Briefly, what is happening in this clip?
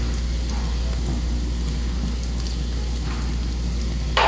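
Minced garlic sizzling in hot oil in a wok, a steady hiss, while a silicone spatula stirs it with scattered scrapes and taps against the pan.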